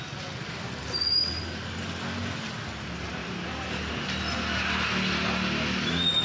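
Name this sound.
street noise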